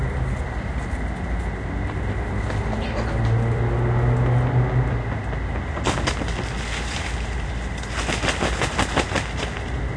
Close-by recording of bats settling into trees late at night, with the sounds of cars and cicadas in the background.
Recorded using a BP4025 microphone and ZOOM F6 floating-point recorder.